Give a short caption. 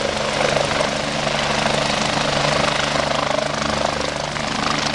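Several helicopters' turbine engines and rotors running loud and steady, as a red helicopter passes low overhead and a white one comes in to land close by.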